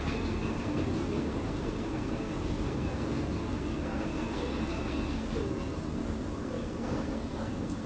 Scarborough, UK - taking the delivery in ...
Taking the delivery in ... recorded with open lavalier mics on mini tripod ...
November 2013